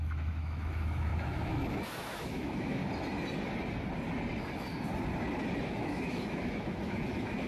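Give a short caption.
Diesel locomotive of an intercity passenger train droning as it approaches.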